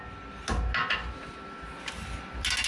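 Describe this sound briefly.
Click-type torque wrench set to 100 foot-pounds, working on brake caliper bracket bolts.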